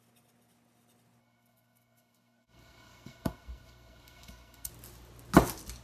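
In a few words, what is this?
knife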